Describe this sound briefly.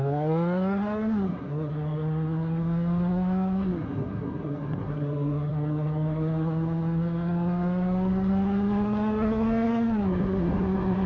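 Vehicle engine pulling through the gears.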